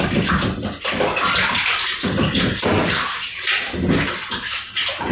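Kitchen faucet running into a sink while hands are washed under it, with water splashing unevenly. A sharp knock about two and a half seconds in is the loudest sound.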